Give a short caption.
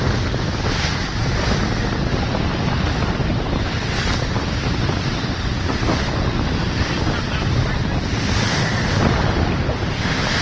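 Steady wind buffeting the microphone over the rush of water and spray along a TP52 racing yacht's hull as it sails through waves.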